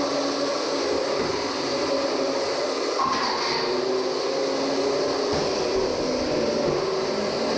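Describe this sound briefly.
Beetleweight combat robots' electric motors whining steadily.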